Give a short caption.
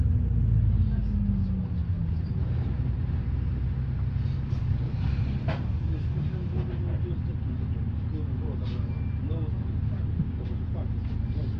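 Upper-deck interior of a moving double-decker bus.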